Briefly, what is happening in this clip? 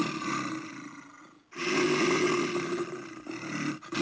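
Brown bear roaring.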